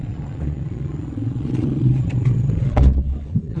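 Car engine idling with a steady low hum, and a car door shut with one loud thump about three seconds in, followed by a smaller knock.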